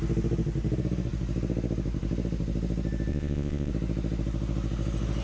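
Kawasaki Ninja 250 FI parallel-twin engine idling steadily through an Austin Racing aftermarket exhaust, with an even, regular pulsing note.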